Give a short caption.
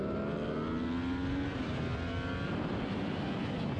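Superbike engine at full throttle, its pitch climbing and breaking at each upshift, under heavy wind rush on an onboard camera.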